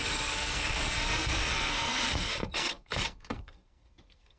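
Cordless drill-driver running steadily as it drives a screw through the roof bracket into the plastic shed panel. It stops about two and a half seconds in and is followed by a few short bursts.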